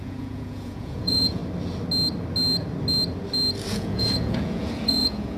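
Keypad beeps of a Precia Molen weighing indicator as its keys are pressed: eight short, high-pitched beeps at uneven intervals, starting about one and a half seconds in. The keys step through the indicator's menus toward scale calibration.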